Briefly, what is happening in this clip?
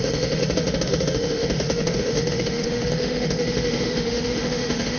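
50cc two-stroke engine of an X-Pro X1 mini dirt bike idling steadily.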